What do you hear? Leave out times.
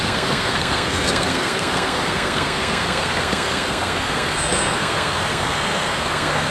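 Steady low hiss of quiet woodland ambience, with no distinct sound standing out.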